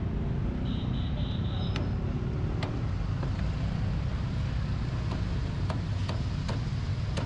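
Steady street-traffic rumble, with a cleaver chopping roast pork on a block in about six sharp, irregular knocks. A short high tone sounds about half a second in.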